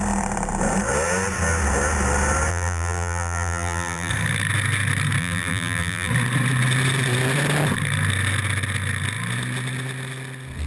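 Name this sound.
vehicle engine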